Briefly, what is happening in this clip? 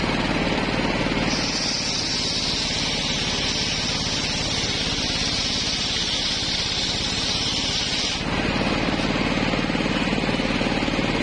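Engine-driven circular saw ripping a coconut-wood log lengthwise, the engine droning steadily underneath. The cut adds a high hiss that comes and goes in three long stretches.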